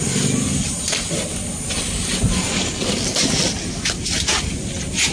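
Handling and movement noise: several short clicks and scuffs scattered over a low steady rumble, with a cluster of them past the middle.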